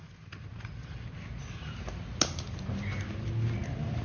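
Small clicks of electrical test leads and clips being handled, with one sharp click about two and a half seconds in, over a low steady background rumble.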